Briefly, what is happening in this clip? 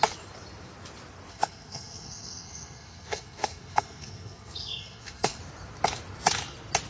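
Pileated woodpecker excavating a tree trunk: irregular, sharp pecks of its bill chiselling into the wood. High bird calls that fall in pitch come and go behind the pecking.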